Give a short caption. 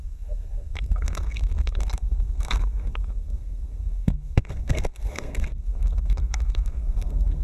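Muffled low rumble of river current heard from an underwater camera. Several bouts of scraping and rustling.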